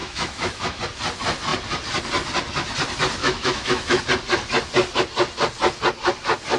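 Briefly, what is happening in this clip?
Two steam locomotives with Giesl ejectors double-heading a heavy freight train uphill, working hard with rapid, even exhaust beats over a steady hiss.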